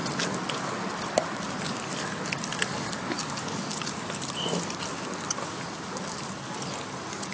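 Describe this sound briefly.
A young dog chewing something with its head tipped back: faint, scattered mouth clicks and smacks.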